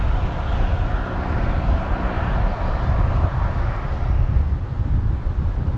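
Wind rushing over the microphone of a moving bicycle, with the steady hum of its tyres on the tarmac.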